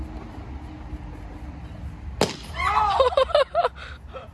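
A rubber party balloon bursts with one sharp pop about two and a half seconds in, followed by a short burst of excited voices without words.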